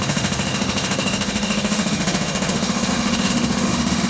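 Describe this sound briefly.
Suzuki Crystal's two-stroke 110 cc single running on its stand through a BPAZZ aftermarket racing exhaust, with a rapid, even popping beat from the exhaust.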